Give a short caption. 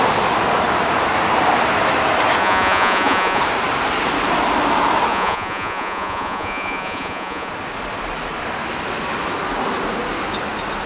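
Steady road traffic noise.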